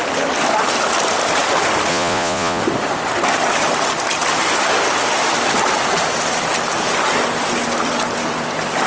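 Steady outdoor harbour noise of wind and water, with scattered short crackles. A low, steady engine hum comes in near the end.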